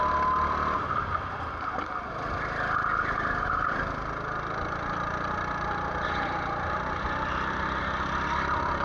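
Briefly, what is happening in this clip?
Go-kart engine heard from on board while lapping, its pitch climbing under acceleration and dropping as the throttle is lifted for corners.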